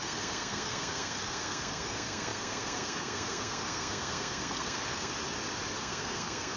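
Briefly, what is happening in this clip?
Waterfall pouring onto rocks: the steady, unchanging rush of falling water.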